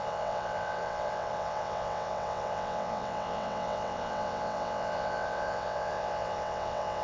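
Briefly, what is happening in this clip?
Next Wave Automation water-cooled spindle winding up in speed from about 8,000 toward 24,000 rpm: a steady hum and hiss with a constant tone, and faint tones slowly rising in pitch as it speeds up.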